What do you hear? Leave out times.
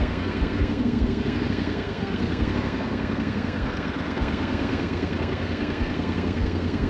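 Yamaha Ténéré 700's 689 cc parallel-twin engine running at low revs as the bike rolls off.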